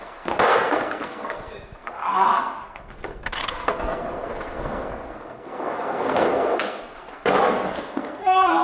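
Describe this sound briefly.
Skateboard wheels rolling on rough asphalt, broken by several sharp tail snaps and landing impacts of street skating tricks.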